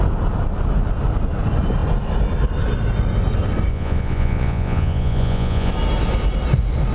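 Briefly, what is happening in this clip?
Steady low rumble of tyres and wind heard from inside a car cruising on a highway.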